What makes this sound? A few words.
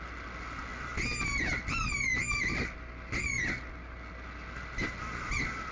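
CB radio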